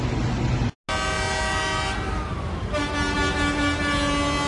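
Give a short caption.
Tractor engine running steadily, heard from inside the cab.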